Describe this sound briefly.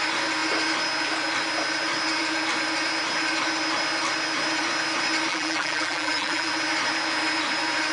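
Ord Bot 3D printer running as it prints the first layer of a part: a steady mechanical whir from the stepper motors driving the print head, with no breaks.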